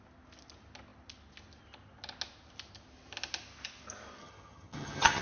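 Small, irregular clicks and ticks from a screwdriver turning in a plastic screw terminal as it tightens a thick cable. About four and a half seconds in, a louder rustling noise with a sharp knock takes over.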